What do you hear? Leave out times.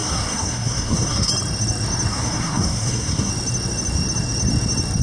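Insects chirping in a steady, high pulsing trill over a low background rumble, with a couple of faint knocks.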